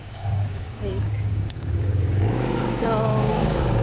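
A motor vehicle engine running close by, a low steady hum that grows louder about half a second in.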